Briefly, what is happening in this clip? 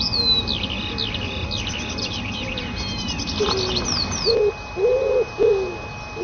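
Dawn chorus of small songbirds chirping and twittering.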